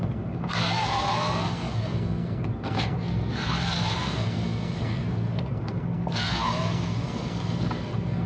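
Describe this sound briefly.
Small Ryobi cordless drill-driver whirring in several short runs, its whine rising in pitch as it backs screws out of the trimmer's plastic housing. Sharp clicks of screws and plastic parts being handled come in between.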